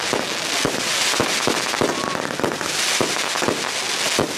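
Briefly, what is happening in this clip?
A fireworks display at full barrage: multi-shot cakes firing continuously.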